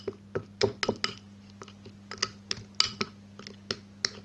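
A spoon clinking and tapping against a glass bowl while stirring a thick yogurt and ground-spice paste, in quick irregular strikes about three or four a second, some with a short ring.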